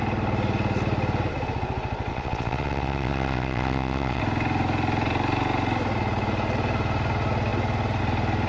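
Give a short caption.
Single-cylinder ATV engine running at low trail speed.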